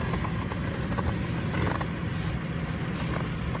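Large SUV's engine idling steadily with a low, even hum.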